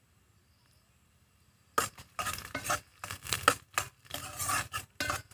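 A metal spoon scraping and clinking against a frying pan while sliced onions are stirred. The quick, irregular strokes start about one and a half seconds in.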